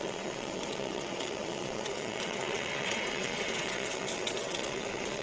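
Handheld gas torch burning with a steady rushing hiss as its blue jet flame plays on a metal slab. A few faint ticks come in the second half.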